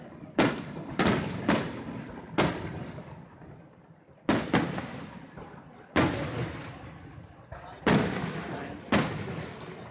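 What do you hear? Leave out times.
Aerial firework shells bursting overhead in quick succession.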